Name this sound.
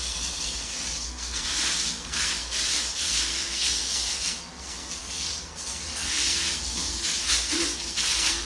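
hiss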